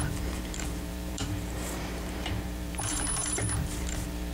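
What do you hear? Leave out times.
Juki LS1341 industrial cylinder-arm sewing machine stitching very slowly through layered canvas and binding.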